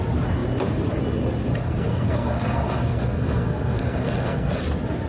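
Steady low hum of a big store's background noise with three short, sharp clicks; the loudest comes a little under a second in, and fainter ones come about halfway through and near the end.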